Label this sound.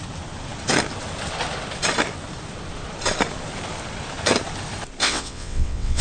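hoe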